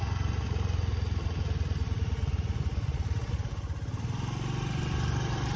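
Motor scooter engine running steadily as the scooter rides along a dirt road, heard close up.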